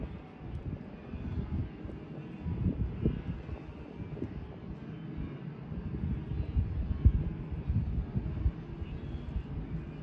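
Wind buffeting the microphone outdoors: irregular low rumbling gusts over a steady background hiss.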